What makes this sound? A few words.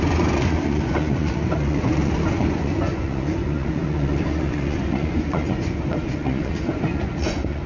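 diesel locomotive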